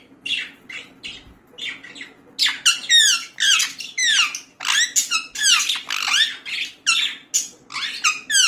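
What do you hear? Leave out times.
Budgerigar chatter: a busy warble of rapid short chirps, clicks and squawks.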